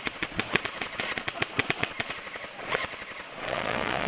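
Airsoft guns firing rapidly, a fast run of sharp cracks about ten a second that stops about three and a half seconds in. After it comes a steady rushing hiss.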